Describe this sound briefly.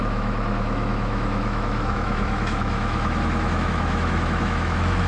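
Case 686G telehandler's diesel engine running steadily as the machine drives, heard from the operator's seat, its pitch shifting a few times.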